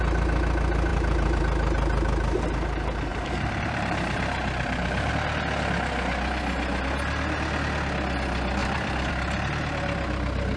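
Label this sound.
forklift engine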